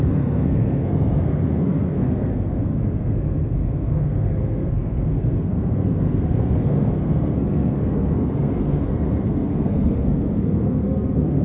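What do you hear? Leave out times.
Car wash dryer blowers running, a loud steady rush of air heard from inside the car.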